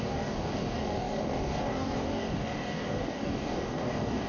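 Motorcycle engine running steadily at cruising speed, heard from the rider's seat, with wind rushing over the microphone.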